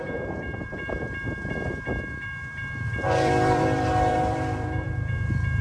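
Nathan K5HL five-chime horn on an approaching CN GE Evolution-series (GEVO) locomotive, sounded for a level crossing: one blast ends just after the start, then a long blast runs from about halfway to near the end. Between the blasts a level-crossing bell rings evenly, and the locomotive's engine rumble comes in under the second blast.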